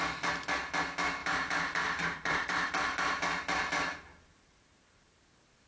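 Steel hammer tapping the steel sheet metal around a Triumph TR250's front headlight opening in quick, even, light taps, about five a second, coaxing a dent back to shape. The tapping stops about three and a half seconds in.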